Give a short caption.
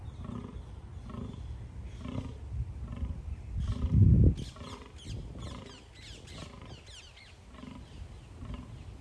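Fallow buck groaning in the rut.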